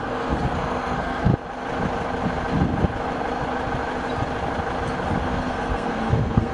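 Steady engine-like machinery hum, dropping briefly about a second in.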